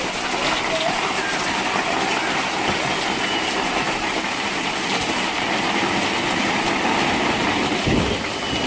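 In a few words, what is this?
stream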